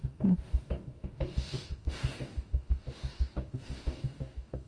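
Tense background score: a fast, even low pulse of about five beats a second under breathy rushes of noise that come roughly once a second.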